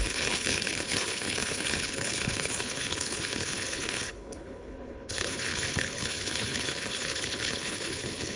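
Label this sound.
welding arc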